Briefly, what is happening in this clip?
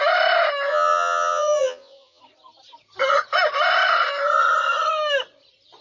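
Rooster crowing over and over.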